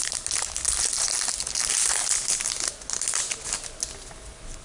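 Foil wrapper of a hockey card pack torn open and crinkled by hand: a dense crackle that dies away nearly four seconds in.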